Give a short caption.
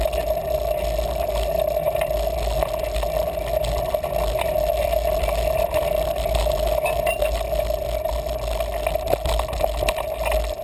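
Mountain bike riding over dirt singletrack, heard through a handlebar-mounted action camera: a steady rushing noise with a constant mid-pitched hum, broken by many small rattles and clicks as the bike goes over bumps.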